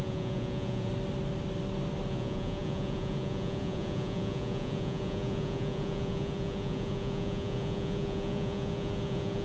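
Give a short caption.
Mercedes-AMG CLA 45's turbocharged 2.0-litre four-cylinder heard from inside the cabin, pulling hard in a high gear above 200 km/h. Its steady drone rises slowly in pitch without a gear change, over a constant rush of wind and tyre noise.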